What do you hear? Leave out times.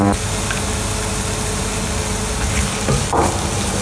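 Sliced onion and carrot sizzling in hot oil in a stainless steel frying pan, with scrapes and clicks of a wooden spatula stirring.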